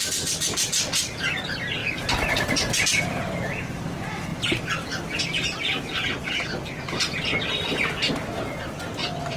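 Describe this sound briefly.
Budgerigars chattering.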